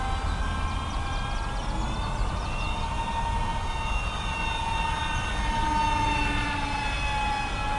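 Whine of a Depron push/pull tandem twin model plane's two electric motors and counter-rotating propellers in flight, its pitch drifting slowly up and down. A steady low rumble of wind on the microphone lies beneath it.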